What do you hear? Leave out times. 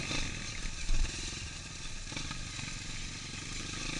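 Honda CRF230's air-cooled single-cylinder four-stroke engine running as the trail bike rides over a rough dirt track, with clatter from the bike.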